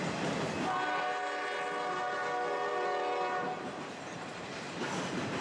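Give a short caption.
Norfolk Southern locomotive's air horn sounding the grade-crossing signal: two long blasts, a short one and a long one.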